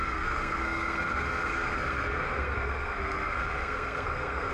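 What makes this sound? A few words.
ATV engine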